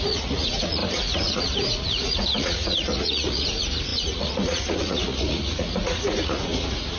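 Many day-old chicks peeping together: a dense chorus of short, high, falling peeps, with scattered clicks and a low steady rumble underneath.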